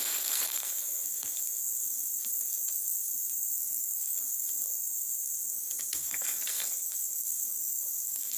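Insects chirring steadily in a high, even drone, with a few faint scattered clicks and taps of something being handled.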